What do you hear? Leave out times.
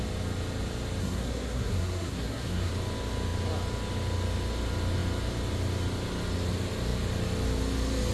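Supermarket refrigeration compressor rack running in its machine room.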